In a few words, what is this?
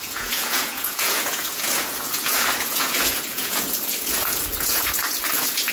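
footsteps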